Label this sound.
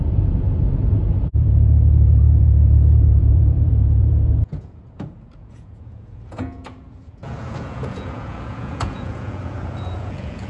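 car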